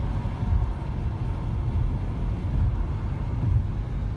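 Steady low rumble of engine and road noise inside a semi-truck's cab, picked up by the dashcam while driving at highway speed.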